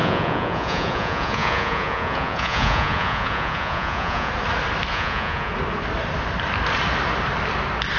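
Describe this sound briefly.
Ice hockey game sound in a rink: a steady wash of skating and arena noise broken by sharp stick and puck knocks.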